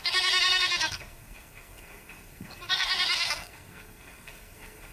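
Goat bleating twice, two quavering calls, the first about a second long and the second, shorter one about three seconds in.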